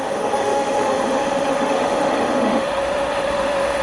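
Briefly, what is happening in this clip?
Electric wood lathe running, its motor giving a steady, even whine.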